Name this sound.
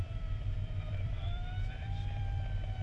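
siren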